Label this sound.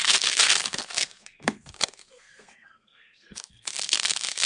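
card pack wrapper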